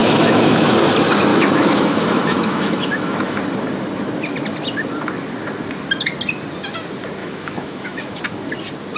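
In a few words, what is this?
jay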